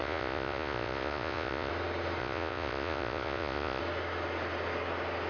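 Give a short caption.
Diamond Star single-engine light aircraft's engine and propeller running steadily, heard inside the cockpit: a deep, even hum with a few steady higher tones above it.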